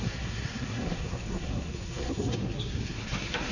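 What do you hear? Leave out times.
Propane forklift engine running under load, revving down and up in pitch several times as the forklift pulls a chained engine along a trailer deck.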